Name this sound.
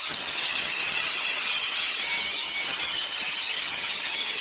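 angle grinder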